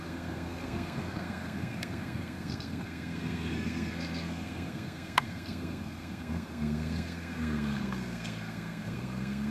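Deutz-Fahr tractor's diesel engine running steadily as it pulls a McHale F5500 round baler along a straw windrow; the engine note dips and climbs again over the last few seconds. A single sharp click about halfway through.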